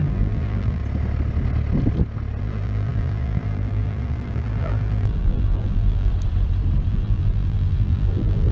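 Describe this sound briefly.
Motorcycle engines revving and pulling away, their pitch rising and falling several times.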